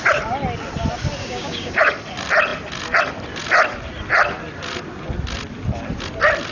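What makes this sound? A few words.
dog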